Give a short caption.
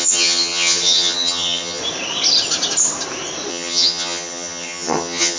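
Small birds chirping and twittering over a steady high hiss, with a few sharp clicks or taps mixed in.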